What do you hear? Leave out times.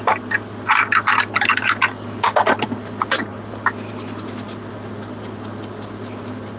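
Hard plastic craft supplies clicking and clattering as a mini ink blending tool is taken out of a clear plastic storage case.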